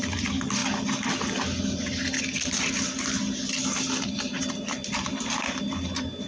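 Fresh green corn husks rustling and crackling as hands press them down over a stainless steel pot of corn, with scattered small clicks and a steady low hum underneath.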